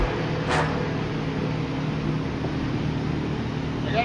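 Steady rush of moving water where the current breaks over a shallow bar, with wind buffeting the microphone. There is a low thump at the very start and two sharp clicks in the first second.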